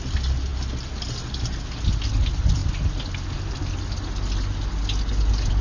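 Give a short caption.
Water from a hose trickling into a car's coolant expansion tank during a cooling-system flush, with many light scattered drips over a steady low hum.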